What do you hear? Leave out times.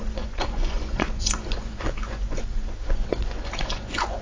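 A person chewing and biting mini pizza close to a clip-on microphone, with many short sharp mouth clicks at an irregular pace.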